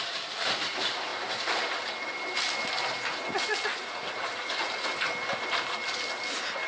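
Ice rattling and clattering inside a cement mixer's steel drum full of ice water: a steady churning noise with scattered sharp knocks, and a faint steady high hum underneath.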